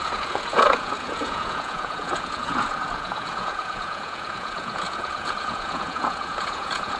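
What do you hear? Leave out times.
Motorcycle riding slowly along a railway track bed, its engine running with a steady mechanical rattle and scattered short knocks as it bumps over the ballast and sleepers.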